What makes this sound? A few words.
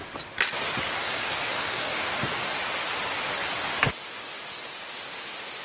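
gear handling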